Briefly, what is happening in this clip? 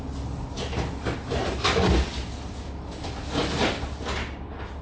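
A few household knocks and bumps, like a cupboard or door being handled, over a low steady hum.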